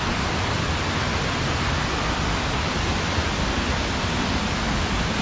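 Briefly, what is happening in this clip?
Waterfall: a steady, even rush of falling water, growing slightly louder over the stretch.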